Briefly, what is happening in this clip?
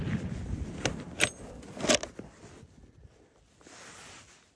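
Footsteps and the rustle of clothing and gear.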